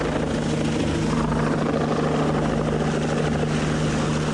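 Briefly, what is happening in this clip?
Helicopter hovering close by, its rotor and turbine making a loud, steady drone with a constant low hum.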